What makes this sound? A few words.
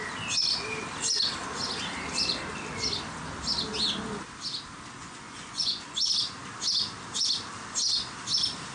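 house sparrow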